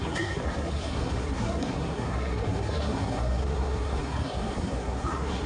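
Steady low rumble of city traffic noise, with no single event standing out.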